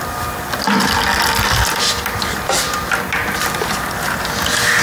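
Thick gear oil pouring out of a Ford Explorer 8.8 rear axle's open differential housing into a plastic bucket, loudest about a second in, with sharp metal clicks and knocks as the axle housing is handled.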